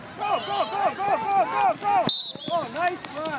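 Spectators shouting excitedly during a flag football play: a rapid run of high-pitched yells, several a second. The sound briefly cuts out about two seconds in, then the yelling resumes.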